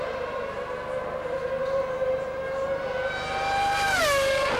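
Formula One car engine at high revs on a straight. It gives a steady high-pitched whine that rises a little as the car closes in, then drops sharply in pitch as it passes the trackside camera, about four seconds in.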